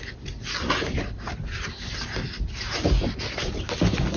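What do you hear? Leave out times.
Pages of a thin paper picture book being turned and the book handled.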